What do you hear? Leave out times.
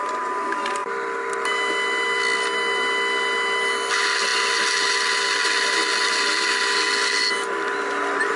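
Proxxon PD250/E mini lathe running with a steady motor whine while turning a steel rebar shaft.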